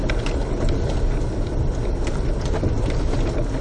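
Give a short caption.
Inside the cabin of a four-wheel-drive vehicle crawling along a rough dirt track: a steady low rumble of engine and tyres, with constant small rattles and knocks from the body jolting over the ruts.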